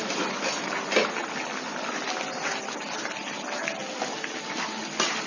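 Vada curry gravy bubbling at a boil in a pan while a spatula stirs through it. Two light knocks come about a second in and near the end.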